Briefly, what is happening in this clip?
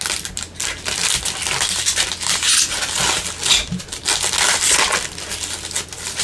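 Foil trading-card pack wrappers being torn open and crinkled by gloved hands, in two long spells of rustling with handling noise between.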